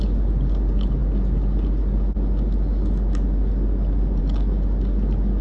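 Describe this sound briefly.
Magnum Cookies & Cream ice cream bar being bitten and chewed up close: scattered small crunches and mouth clicks as the white coating with cookie bits is eaten off the stick, over a steady low hum.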